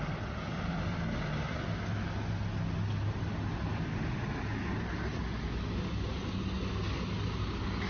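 Large diesel highway coach pulling in at low speed close by, its engine running with a steady low hum.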